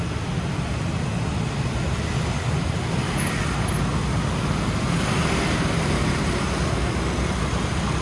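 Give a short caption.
Ride on a scooter in street traffic: a steady low rumble of engine and road noise.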